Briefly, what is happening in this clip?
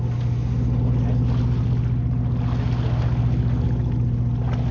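Sportfishing boat's engine running with a steady low hum, with water washing along the hull and wind on the microphone swelling now and then.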